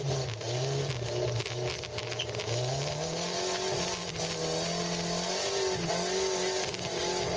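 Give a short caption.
Volvo 240's engine revving up and down repeatedly as the car is driven across a field, heard from inside the cabin, with scattered knocks and rattles.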